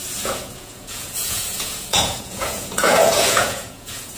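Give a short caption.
Steel spoon stirring and scraping vermicelli and crushed coconut as they roast in ghee in a metal pot, with sharp clinks of the spoon against the pot.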